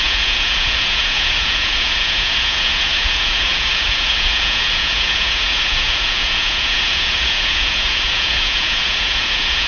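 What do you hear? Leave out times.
Steady rain falling on a town, an even, unbroken hiss.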